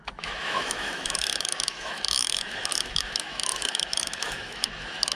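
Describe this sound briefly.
Fishing reel being cranked.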